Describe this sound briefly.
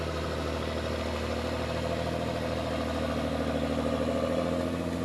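Engine of a homemade log forwarder driving loaded over rough ground, running steadily.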